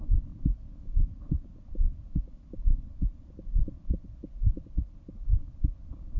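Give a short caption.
A person's heartbeat, recorded close up: a steady, regular run of low thumping beats.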